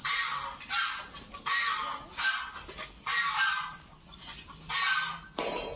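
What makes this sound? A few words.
goose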